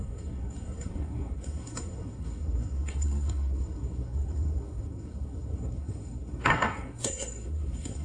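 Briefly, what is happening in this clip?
Hands working flour and yeast water together into a dough in a stainless steel bowl: faint scraping and squishing over a steady low hum.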